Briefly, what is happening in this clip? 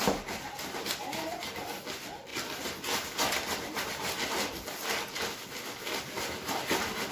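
Clear plastic bags crinkling and rustling as they are opened and worked by hand, with many small rattling clicks of hemp seed and micro-pellets inside.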